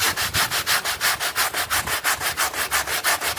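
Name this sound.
scrub brush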